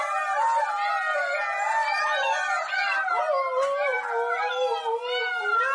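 A litter of husky puppies and an adult husky howling together: many overlapping, wavering howls at once, with no break.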